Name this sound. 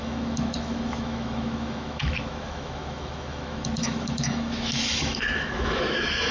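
computer keyboard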